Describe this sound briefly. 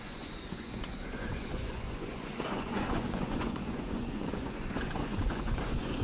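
Enduro mountain bike riding over rough trail ground: a steady rumble of tyres and rattle of the bike, with wind noise on the action-camera microphone.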